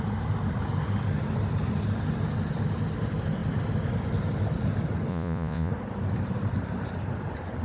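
Steady low rumble of Norfolk Southern diesel switcher locomotives running as they move along the track.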